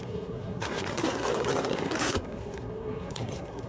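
Crunching, crackling rustle of peanuts in the shell, lasting about a second and a half, followed near the end by a single sharp click.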